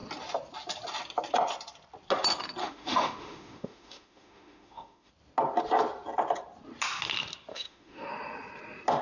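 Irregular metallic clinks, knocks and clatter of bolts, nuts and hand tools being handled while a bolt is fitted through a steel rock slider bracket on a truck frame. There is a bright ringing clink about two and a half seconds in, a burst of clatter around six to seven seconds, and a sharp knock near the end.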